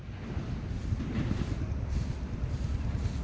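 Wind buffeting the microphone: a continuous low rumble.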